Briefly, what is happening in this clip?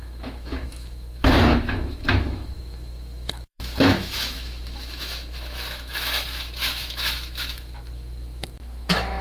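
Commercial planetary stand mixer running steadily while its dough hook kneads bread dough.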